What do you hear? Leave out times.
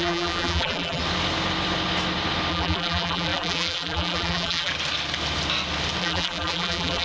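Kobelco 200 tracked excavator's diesel engine running steadily as its bucket tears apart a wood-frame building, with timber cracking and splintering throughout and a few sharper cracks of breaking wood.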